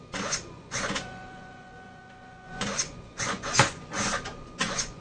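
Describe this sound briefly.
Automatic wire cutting and feeding machine cycling: runs of short buzzes and clicks from the hobby servo swinging the cutter.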